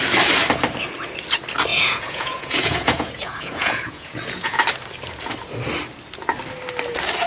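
Aluminium foil crinkling and rustling under a baked fish, with scattered sharp crackles and light clicks, loudest in a burst about half a second in.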